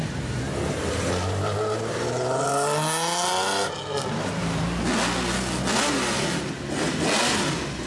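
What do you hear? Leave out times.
Several modified old Japanese cars with loud, open exhausts revving as they drive off one after another. The engine notes rise and fall in repeated blips.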